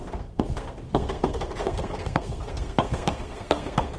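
Chalk tapping and scratching on a blackboard as a formula is written: an irregular run of sharp taps, a couple each second.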